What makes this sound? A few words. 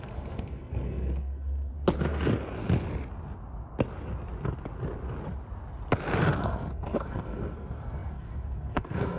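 inline skates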